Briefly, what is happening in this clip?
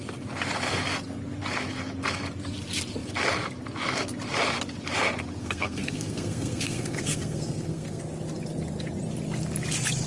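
Water pouring and trickling on a flooded concrete floor around a potted bonsai, with splashes as a hand flicks water over the tree.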